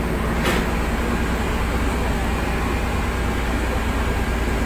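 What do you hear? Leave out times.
City bus running, heard from inside its cabin: a steady low rumble of drive and road noise.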